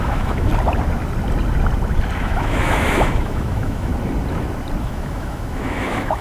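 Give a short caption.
Sea waves washing onto the shore.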